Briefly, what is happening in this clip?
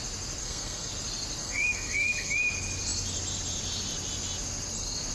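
Steady high-pitched insect chorus.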